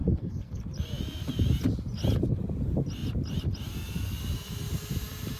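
Cordless drill running in a few short bursts, then steadily for about three seconds before it stops, as the bit works into the boat's bow.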